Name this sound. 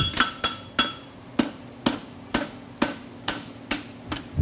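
hammer on anvil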